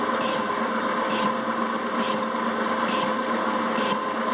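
Horizontal milling machine running with a steady whine while a single-point cutter on a rotating arm cuts a radius on a steam cylinder block. The cutter takes an interrupted cut, biting into the metal with a short scraping burst once per revolution, about every nine-tenths of a second.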